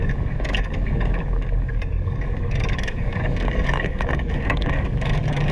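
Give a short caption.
Wind buffeting the microphone and water rushing past the hulls of a Hobie Cat 16 catamaran sailing fast, a loud steady rush with short sharper hits now and then.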